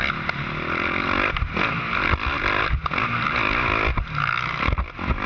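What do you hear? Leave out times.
Sport quad's engine revving up and down as it is ridden hard over a dirt track, heard from a camera mounted on the machine, with sharp knocks and rattles as it hits bumps.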